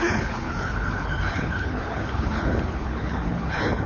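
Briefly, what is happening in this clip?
City street traffic noise: a steady low rumble of cars on the road.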